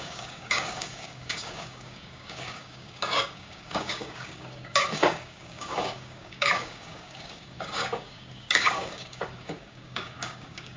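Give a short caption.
A steel spoon stirring chicken curry in an aluminium pot while it fries.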